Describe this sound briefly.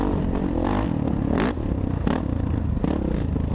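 Kawasaki KX450F single-cylinder four-stroke dirt bike engine running on a trail ride, its pitch rising and falling as the throttle is worked.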